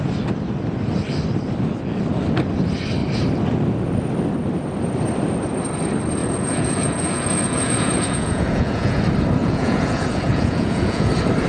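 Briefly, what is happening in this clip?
Wren 160K Pro model jet turbine running: a high thin whine over a steady jet rush.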